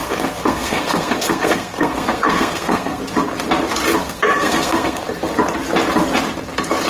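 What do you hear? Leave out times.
A spatula stirring and scraping thick green masala paste around an aluminium pot over the flame, with a faint sizzle beneath. Scattered small clicks and knocks of the spatula against the pot.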